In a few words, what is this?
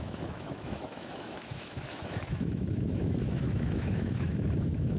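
wind noise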